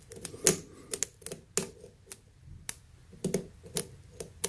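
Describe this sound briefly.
Lock pick and tension wrench clicking and ticking against the pins inside a lock's keyway during single-pin picking.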